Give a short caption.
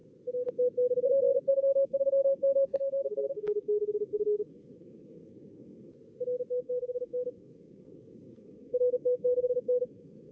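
Simulated contest Morse code (CW) from a logging program's practice mode.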